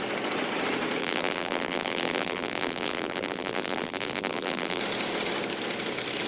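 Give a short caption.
Engine of a radio-controlled model aerobatic airplane running at a steady, even pitch as the plane comes in to land.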